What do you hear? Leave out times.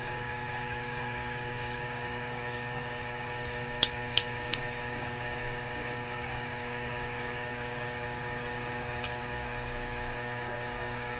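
Steady electrical hum made of several even, unchanging tones, with a few faint sharp clicks scattered through it.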